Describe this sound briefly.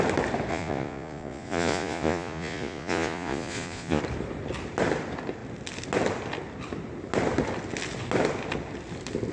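Aerial fireworks going off close by in a continuous barrage.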